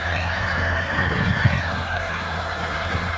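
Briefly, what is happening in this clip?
Sonalika DI-50 RX tractor's diesel engine running steadily under load as it pulls a rotary tiller through the soil, with the tiller's mechanical whir over the low engine drone.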